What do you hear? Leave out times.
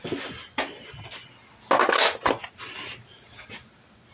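Irregular knocks and rustles of tools and wood being handled on a workbench.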